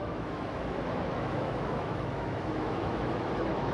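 Loud, steady rumbling noise spread across low and high pitches, with faint sustained tones underneath.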